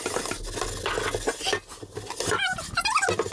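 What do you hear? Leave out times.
Sponge scrubbing the underside of an old frying pan in a stainless steel sink, with a foamy paste of baking soda, citric acid and dish soap: quick rubbing strokes with wet squeaky scrapes as the burnt-on grime comes off.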